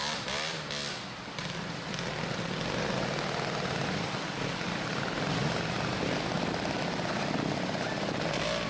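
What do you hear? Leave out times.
Trials motorcycle engine running under the rider's throttle as the bike climbs and picks its way over leaf-covered ground, its pitch rising and falling as the throttle is opened and closed.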